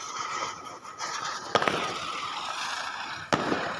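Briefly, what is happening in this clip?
A ground firework hissing steadily as it sprays sparks, slowly growing louder.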